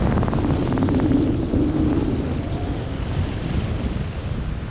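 Steady wind noise buffeting the microphone of a camera flying under an open parachute canopy, heaviest in the low end.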